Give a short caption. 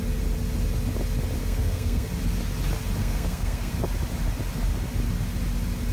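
A fishing ship's engine running with a steady low drone, with wind buffeting the microphone.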